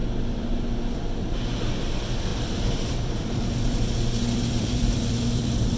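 Automatic car wash heard from inside the car: a steady low rumble and hum from the wash machinery, with water and foam brushes washing over the windshield and a hiss of spray that grows louder about one and a half seconds in.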